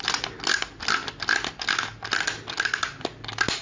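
Light clicking of hard plastic, about two or three clicks a second, from a UFT Ultimate Fighting Trashies toy launcher and spin-top figures being handled.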